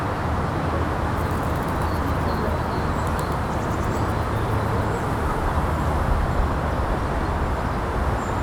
Soundscapes > Nature
2025 04 11 12H14 Le soler lac XY
Subject : Next to the lake in "Le soler". Date YMD : 2025 04 11 08h28 Location : Le soler France. Hardware : Zoom H2n XY Weather : Processing : Trimmed and Normalized in Audacity. Notes : Facing west.